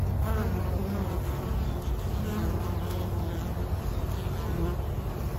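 Honey bees buzzing at the hive entrance, a steady low hum of wings, with one brief louder buzz near the end.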